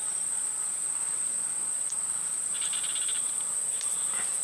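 Insects trilling steadily at a high pitch in swampy grassland. Two faint clicks come about two and four seconds in.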